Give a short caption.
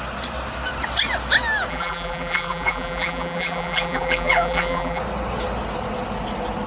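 Puppy whining.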